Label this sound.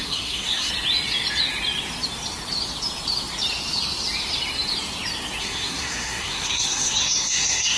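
birds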